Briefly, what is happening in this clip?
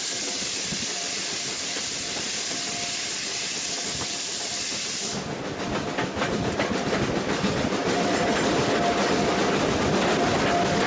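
Steam locomotive blowing off steam.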